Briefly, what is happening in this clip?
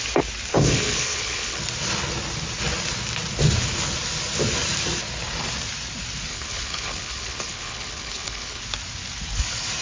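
Food sizzling and frying in a cast-iron skillet over a charcoal grill: a loud, even hiss.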